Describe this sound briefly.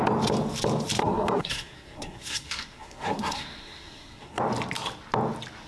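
Stone pestle knocking and grinding on a flat stone slab (a Nepali silauto and lohoro), crushing cilantro and tomatoes into a chutney.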